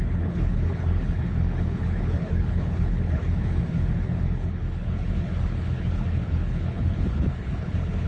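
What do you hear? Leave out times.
Wind buffeting the microphone aboard a sailing yacht under way, over a steady low drone and the wash of water along the hull.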